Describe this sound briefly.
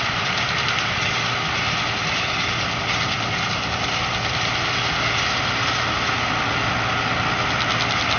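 Tractor engine running steadily while driving a round baler through straw, getting louder as the rig comes closer.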